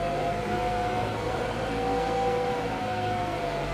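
A vehicle engine running steadily, a low rumble with a steady whine over it.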